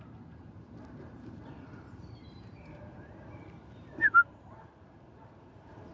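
Dog sniffing with its nose in grass, with two short, sharp snorts about three and a half seconds in.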